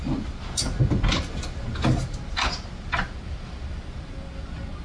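A few faint clicks and taps as a closet door is opened, over quiet room tone.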